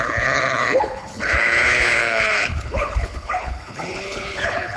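Dorper sheep bleating as the flock runs: one long, quavering bleat about one and a half seconds in, followed by shorter, fainter bleats.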